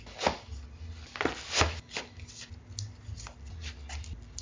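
Running shoes being handled on a tile floor and laced up: a string of soft taps, scuffs and rustles, with the sharpest knocks about one and a half seconds in, over a low steady hum.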